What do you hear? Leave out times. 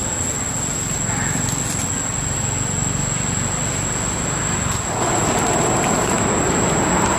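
Steady high-pitched insect drone, with a few faint ticks.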